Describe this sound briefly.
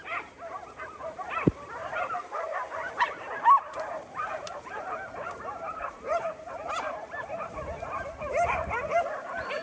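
A pack of hunting dogs barking and yelping without letup, many voices overlapping: dogs baying at a wild boar they have brought to bay.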